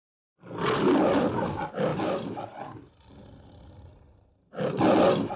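The MGM lion roaring in the Metro-Goldwyn-Mayer logo: two loud roars back to back from about half a second in, a quieter low rumble, then a final roar near the end.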